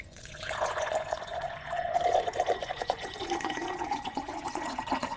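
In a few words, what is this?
drinking water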